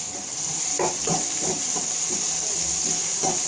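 Sliced onion, green chilli and crushed ginger-garlic frying in coconut oil in an aluminium wok with a steady sizzle, while a spatula stirs and scrapes the pan a few times.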